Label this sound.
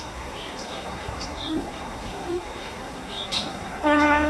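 train horn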